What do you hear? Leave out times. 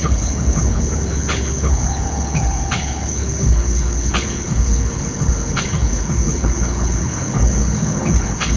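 Insects singing a steady, high-pitched trill.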